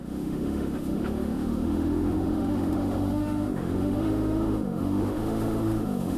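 Trailmaster TM29 pit bike's small four-stroke engine running hard under throttle off-road, with a few brief dips in pitch in the second half as the throttle eases and picks up again.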